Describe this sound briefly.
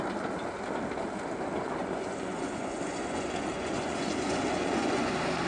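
Mercedes-Benz G-Class off-roader driving on a steep gravel slope: engine running with tyre noise on the loose surface.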